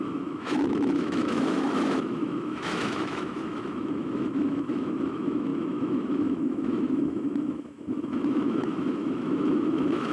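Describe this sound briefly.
Wind rushing over a hang glider's camera microphone in flight: a steady rush broken several times by louder gusts of buffeting.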